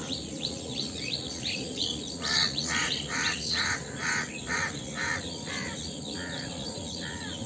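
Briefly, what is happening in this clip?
Rapid high chirping calls, coming in repeated quick series, over a steady low background hum.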